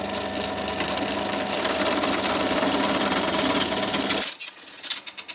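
Scroll saw running and cutting a small piece of wood, a steady machine sound with a low hum that stops abruptly about four seconds in. Near the end comes a quick run of clicks, about ten a second.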